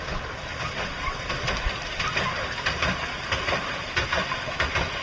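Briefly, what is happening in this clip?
Paddle wheel of a homemade pedal boat churning water, slowly growing louder as the boat approaches.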